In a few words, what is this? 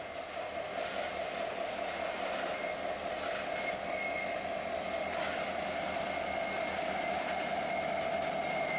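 freight train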